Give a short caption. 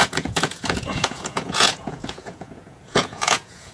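Knife cutting the fins off a gutted flounder.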